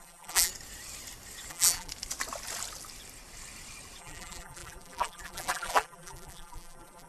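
Several short splashes, one every second or so, as a small hooked sucker thrashes at the water's surface while being reeled in on a spinning rod.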